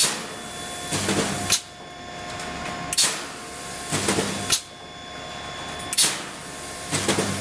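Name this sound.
welding machine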